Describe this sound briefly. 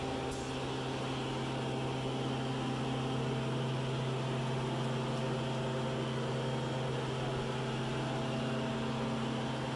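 Vector VecLoader vacuum loader's engine and belt-driven blower running steadily at a constant speed, with a deep steady hum.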